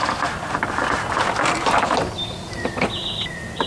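Thule HideAway awning being wound closed with its extension tool: irregular clicks and rattles from the crank mechanism, thinning out about two seconds in. Birds sing high chirps and short trills in the second half.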